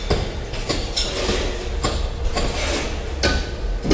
from/behind window, Mladinska, Maribor, Slovenia - from/behind window
constructions on nearby roof, hammering of an old facade
5 September 2012, ~09:00